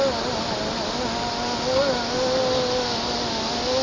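Distant car engine running with a thin buzzing note that rises briefly three times, revving as a car works its way out of a mud rut.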